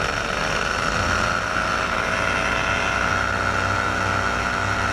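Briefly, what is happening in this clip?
Paramotor engine and propeller running steadily in flight, the engine note shifting slightly a few times with throttle.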